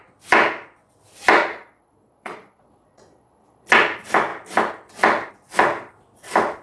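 Kitchen knife slicing an onion, each cut ending in a sharp knock on the cutting board: a few cuts, a pause of about a second and a half, then a quicker run of about six cuts.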